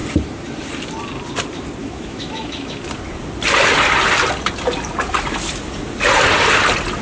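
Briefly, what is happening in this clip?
Vegetables being washed by hand in a steel bowl of water: sloshing and splashing, with water running through a plastic colander.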